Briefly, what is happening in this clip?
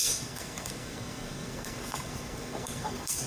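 Sharp clacks of a Glock 18 in a Recover carbine conversion kit being cocked, the charging handle racking the slide.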